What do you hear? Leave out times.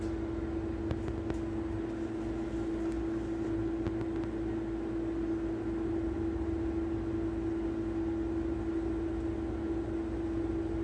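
London double-decker bus heard from inside the upper deck, its engine running with a steady hum.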